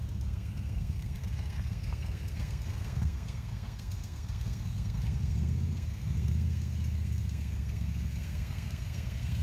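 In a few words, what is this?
engine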